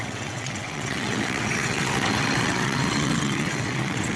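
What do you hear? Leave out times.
Street traffic.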